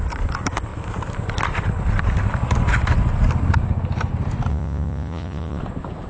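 Close handling of a clear plastic lure box: scattered sharp clicks and taps as the small frog lure is taken out, over a low steady rumble.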